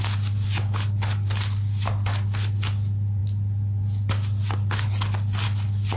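A deck of tarot cards being shuffled by hand: a rapid, uneven run of crisp card flicks that pauses for about a second midway, then resumes. A steady low hum runs underneath.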